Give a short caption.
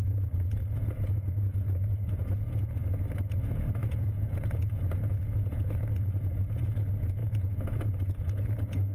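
Loud, steady low rumble of a bicycle in motion, picked up through a seat-post-mounted GoPro Hero 2 camera, with scattered light ticks and rattles.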